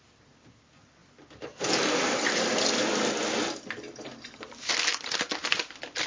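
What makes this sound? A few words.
water tap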